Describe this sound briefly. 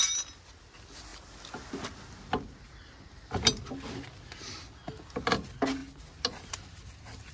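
Metal clinks and taps of a spanner on the wheel-cylinder and brake-line fittings of an Austin/Morris Minor van's front drum brake.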